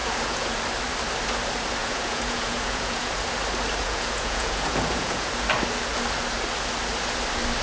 from/behind window, Mladinska, Maribor, Slovenia - rain, november
12 November 2014, ~15:00